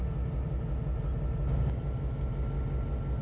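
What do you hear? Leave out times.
Diesel locomotive engine running close by, a steady low throb.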